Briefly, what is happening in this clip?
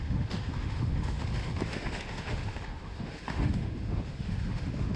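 Wind buffeting the microphone of a camera riding down a trail on a downhill mountain bike, a steady low rush with scattered knocks and rattles from the bike over the ground.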